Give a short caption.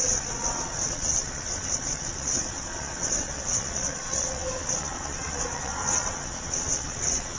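A steady high-pitched whine under a low background rumble, with faint, indistinct voices now and then.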